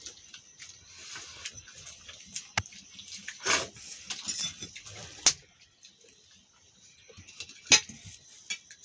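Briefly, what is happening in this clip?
People eating rice and curry by hand from steel plates: wet chewing and mouth sounds with irregular sharp clicks and clinks of fingers and steel dishes.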